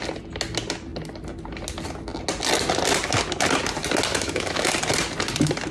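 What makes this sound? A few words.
plastic bag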